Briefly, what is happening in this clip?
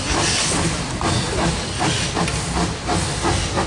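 1865 Neilson-built steam locomotive A10 No. 6 puffing as it pulls away.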